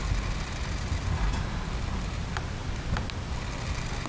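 Low, steady handling rumble with a few short, sharp clicks: one about two and a half seconds in, two close together a little after three seconds, and one near the end.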